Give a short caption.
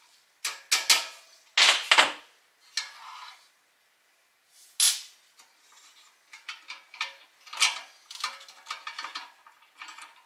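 Handheld rotary tool with a small cut-off wheel whining steadily as it cuts into a pressed-steel toy grader, its pitch sagging slightly now and then under load.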